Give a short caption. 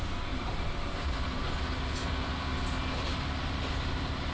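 Nissan Diesel PF6HT03 six-cylinder diesel engine of a railcar pulling hard under acceleration, heard loudly from inside the cabin.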